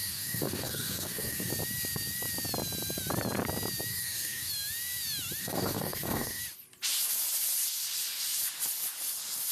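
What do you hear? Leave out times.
High-speed dental handpiece whining at a steady high pitch as its bur cuts a Class I cavity into a plastic typodont molar. The pitch sags each time the bur bites in, with bursts of grinding and a hiss of water spray.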